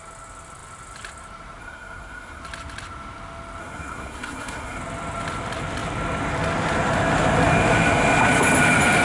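Electric locomotive hauling a container freight train, approaching and growing steadily louder. A high, steady whine rides over a building rumble of wheels on rail.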